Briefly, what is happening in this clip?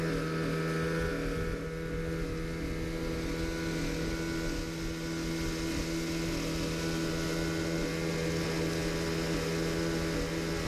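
Small outboard motor running steadily at cruising speed, driving a small boat across a lake, its engine note holding even throughout.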